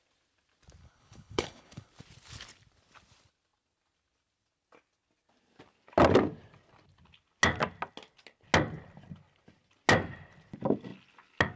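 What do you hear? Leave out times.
Firewood being split: heavy axe strikes into a log with cracking and splintering wood.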